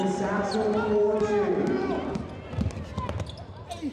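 Basketball game sounds in a gym: a raised voice carrying over the court for the first couple of seconds, then the ball bouncing on the hardwood floor with short sharp knocks.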